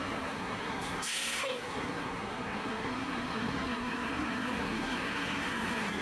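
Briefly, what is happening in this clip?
Orion VII CNG city bus with a Detroit Diesel Series 50G natural-gas engine idling at a stop.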